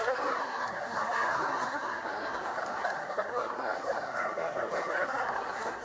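Theatre audience laughing at a punchline, many people at once; the laughter holds steady.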